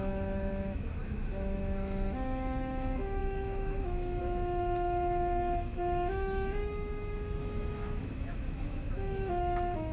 An old man is practicing saxophone playing, Sony PCM D50 + Soundman OKM II
Taipei City, Taiwan, 27 September 2013, 19:19